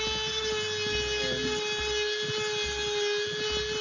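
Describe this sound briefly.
Dremel rotary tool running at high speed with a small sanding drum against bocote wood, a steady whine.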